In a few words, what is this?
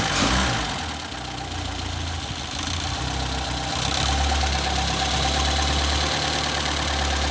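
car engine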